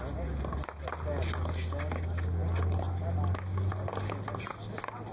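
One-wall paddleball rally: a dozen or so sharp smacks of the rubber ball off the paddles, the concrete wall and the court, coming at irregular intervals, over a steady low hum.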